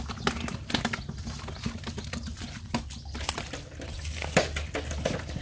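Irregular wet slaps, splashes and flicks in shallow muddy water, with the loudest splash right at the start: stranded fish flopping in the mud puddles and hands grabbing them, over a low steady hum.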